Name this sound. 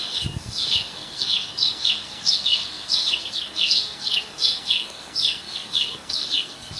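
bird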